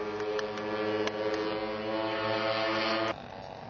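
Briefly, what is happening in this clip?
Four two-stroke chainsaw engines of a large model B-29 running together in flight, a steady many-toned drone.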